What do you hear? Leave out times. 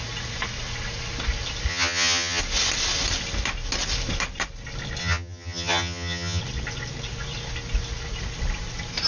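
Broccoli frying with a steady sizzle in a steel wok, with runs of sharp scraping and tapping strokes as it is stir-fried.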